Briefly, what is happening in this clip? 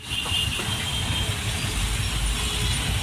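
Busy street traffic heard from a moving vehicle: steady engine and road rumble, with several short vehicle horn toots from the motorbikes, auto-rickshaws and buses around it.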